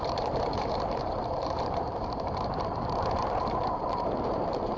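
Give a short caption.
Tyres rolling down a gravel dirt road, heard through a vehicle-mounted camera: a steady rumble of rolling noise with constant small rattles and knocks from the rough surface.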